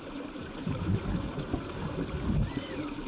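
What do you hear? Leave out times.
Shallow river water trickling and running over rocks.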